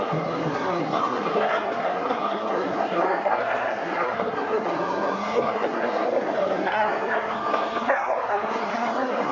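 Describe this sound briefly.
Many dogs barking and yipping at once in a large hall, their calls overlapping without a break over steady crowd chatter.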